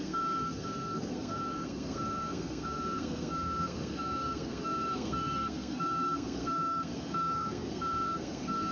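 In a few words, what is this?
road roller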